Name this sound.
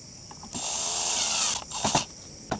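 cordless drill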